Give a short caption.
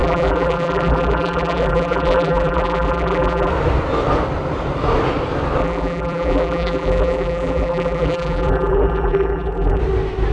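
Budapest Metro line 2 train running in the tunnel, heard from inside the carriage: a steady rumble and rail noise with scattered wheel clicks.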